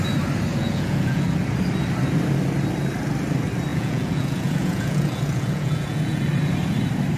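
Steady hum of night-time city street traffic, motorbikes and cars running past continuously without any single vehicle standing out.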